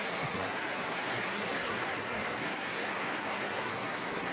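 Large stadium crowd applauding after a winning point, a dense steady clapping that eases off slightly near the end.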